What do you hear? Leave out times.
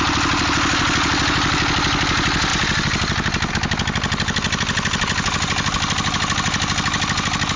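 Single-cylinder diesel tube-well engine running steadily with a rapid, even beat while driving a water pump.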